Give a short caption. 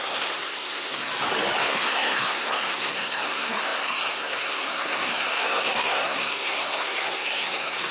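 Polar bear splashing into a pool and swimming.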